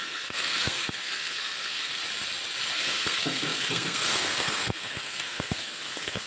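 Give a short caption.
Sliced onions sizzling in hot oil in a metal kadai.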